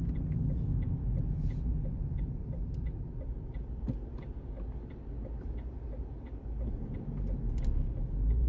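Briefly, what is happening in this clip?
A car driving on town roads: a steady low rumble of engine and tyres on the road surface.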